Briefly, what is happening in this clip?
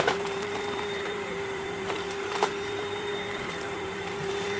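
Vacuum cleaner running with a steady motor whine, sucking up confetti and small debris from the carpet, which rattles and crackles through it in bursts.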